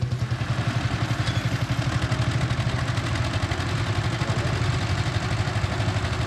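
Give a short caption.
Vintage tractor engines running steadily under load while pulling ploughs.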